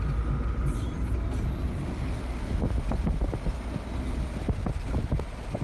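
Vehicle engine and road rumble heard from inside the moving vehicle. From about halfway through there are a series of sharp rattling knocks, like the body jolting over bumps in the road.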